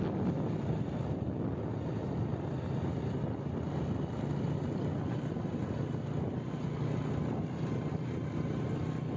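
Small motorcycle engine running steadily under way, with wind rushing over the microphone.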